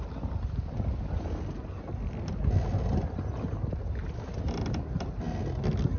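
Wind rumbling on the microphone over creaking from the floating fishing raft as it rocks on the waves.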